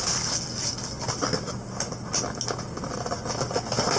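Trading-card box, foil packs and cards being handled: scattered crinkly rustles and light clicks, with a louder rustle near the end.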